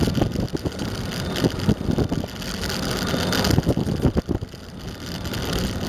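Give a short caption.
Eglide electric skateboard rolling over pavement, heard from a camera on the board: steady wheel and deck noise with constant small rattles and bumps, wind on the microphone, and a faint steady whine.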